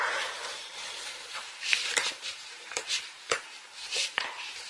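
Digging tool scraping and chipping at a plaster excavation block: faint scratching with irregular sharp clicks as bits of plaster break away.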